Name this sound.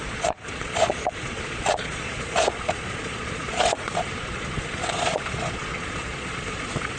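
knife chopping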